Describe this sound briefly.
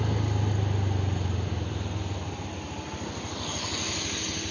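Motor vehicle engine running with a steady low hum while the vehicle travels along a road.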